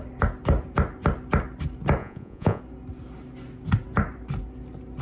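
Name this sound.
knife chopping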